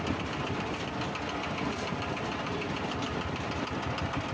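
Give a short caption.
Tractor engine running with a steady, rapid chugging.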